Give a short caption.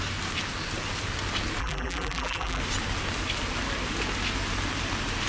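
Steady rain falling, an even hiss with scattered sharp drop ticks.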